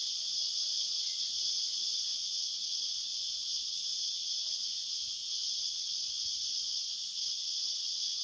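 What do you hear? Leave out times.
Loud, unbroken high-pitched insect chorus, a steady shrill drone that holds level without pause.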